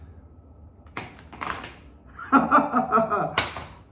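A coiled EV charging cable being put down on the floor: a rustle and clatter about a second in, then a sharp knock near the end. A brief low voice or chuckle comes just before the knock.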